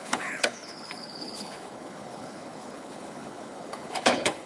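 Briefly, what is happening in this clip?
Cab door of a GAZ Sobol van being worked.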